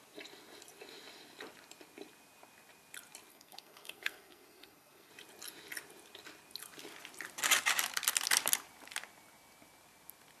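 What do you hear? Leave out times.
Close-up chewing and crunching of a kebab burger with lettuce in a sesame bun, many small wet clicks.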